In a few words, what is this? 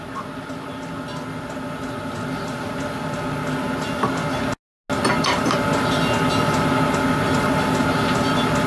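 metal parts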